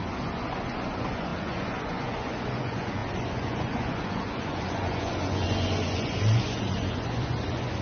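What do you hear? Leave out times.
Steady noise of road traffic passing.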